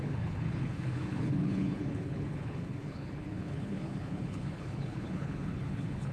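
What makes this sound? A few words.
vehicle engine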